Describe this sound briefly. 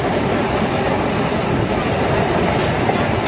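Narrow-gauge train running along the track, heard from an open passenger carriage: a steady rumble of wheels on rails with faint irregular clicks.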